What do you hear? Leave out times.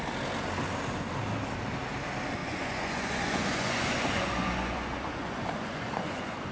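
Road traffic on a city street.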